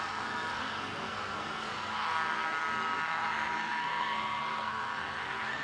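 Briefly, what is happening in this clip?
Model diesel locomotive's sound-decoder horn blowing two long multi-chime blasts.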